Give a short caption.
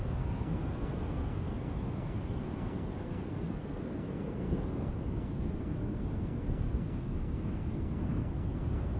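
Steady low rumble of wind buffeting the microphone, with sea surf beneath it.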